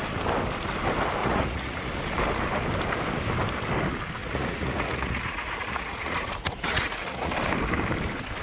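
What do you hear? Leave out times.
Wind buffeting the microphone of a camera on a moving mountain bike, mixed with the rumble and rattle of riding over a rough, stony track, with a couple of sharp knocks.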